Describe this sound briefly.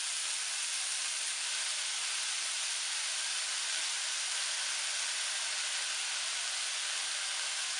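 Steady sizzling hiss of hot oil in a pan as a heap of fresh coriander leaves wilts on top of grated coconut and onions, with two faint soft knocks along the way.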